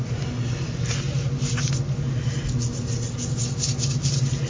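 Spice shaker bottle opened with a click, then shaken over a pork roast: light, quick rattling taps, most of them in the second half. A steady low hum runs underneath.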